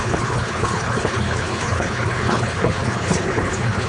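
Adobo simmering in a wok with small scattered pops and crackles as vinegar is poured in from a plastic bottle, the sauce nearly cooked down. A low steady hum runs underneath.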